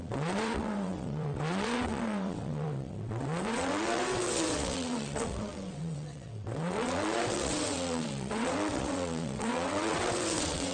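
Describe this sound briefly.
Nissan Skyline GT-R R34's twin-turbo RB26DETT straight-six, heard at the aftermarket single-exit exhaust tip. It idles.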